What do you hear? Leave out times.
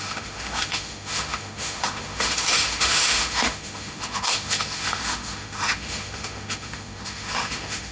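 Small cardboard skincare box being opened and the serum bottle taken out and handled: scattered clicks, taps and paperboard rustling.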